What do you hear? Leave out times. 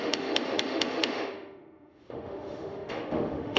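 Hammer striking a center punch against the baler's sheet-steel side panel to mark holes for drilling, sharp metallic strikes with ringing after each.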